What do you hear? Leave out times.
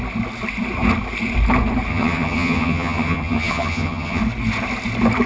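Water rushing along the hull of a small sailing dinghy under way, with wind buffeting the microphone.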